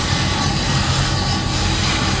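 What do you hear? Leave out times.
A steady mechanical drone with an even hiss over it, unchanging throughout.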